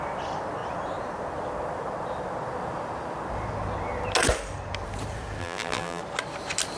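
A single sharp crack as the PCP air rifle is fired, then several quick metallic clicks as the bolt is cycled to chamber the next pellet.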